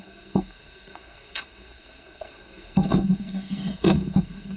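Light clicks and taps of a thin metal crossbar pin against the tonearm's mounting bracket as it is worked through the bracket holes by hand: a single click near the start, then two short clusters of clicks about three and four seconds in.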